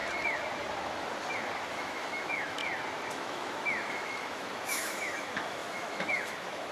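Steady city street traffic noise, with repeated short, high, falling chirps, often in pairs, and a brief hiss about four and a half seconds in.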